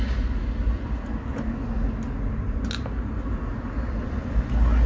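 A few faint, sharp clicks, the clearest about three seconds in, from metal tweezers and a small phone component being handled and set down on a silicone repair mat, over a steady low background rumble.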